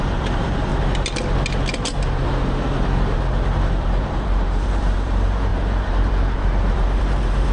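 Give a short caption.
Diesel engine idling steadily with an even, deep hum.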